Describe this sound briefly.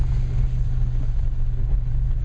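Steady low rumble of a car's engine and road noise, heard from inside the cabin of the moving car.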